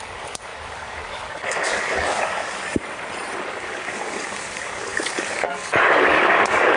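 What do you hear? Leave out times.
Bananas deep-frying in hot oil in a large iron kadai.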